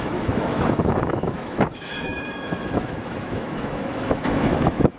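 A tram rolling along street track, with a steady rumble and wheels clicking now and then over rail joints. A brief high ringing about two seconds in. The sound cuts off suddenly near the end.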